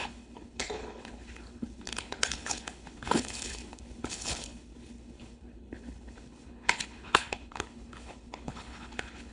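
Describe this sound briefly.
A wrapped trading-card pack being torn open and its cardboard box opened by hand.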